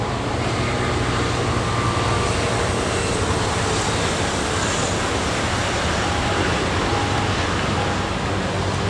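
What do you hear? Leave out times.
Steady low hum and rumble of a Thai ordinary-class diesel passenger train running as it moves away along the track, mixed with city traffic noise.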